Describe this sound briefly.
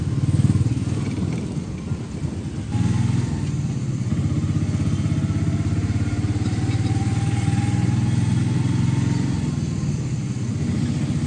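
Engine and road noise of a moving car, heard from inside the cabin.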